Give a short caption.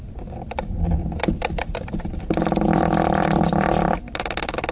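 Aluminium drink cans being crushed flat with a wooden block.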